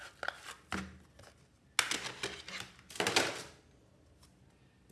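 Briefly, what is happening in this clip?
Foam-bead slime (floam) being squeezed and pulled out of plastic tubs and dropped into a plastic basin: irregular bursts of crackling and sticky tearing as the foam balls and slime are handled, with short quiet gaps between.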